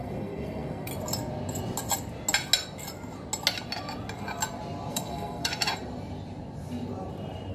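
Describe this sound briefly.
Metal spoon scraping and clinking against a glass dish while spooning sandwich filling onto bread.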